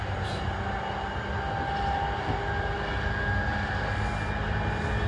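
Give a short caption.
Interior running sound of an E233-7000 series electric train's motor car under way: a steady rumble of wheels on rail with the whine of the traction motors and inverter, whose tones drift slowly in pitch. A few louder clacks come from the wheels over the track.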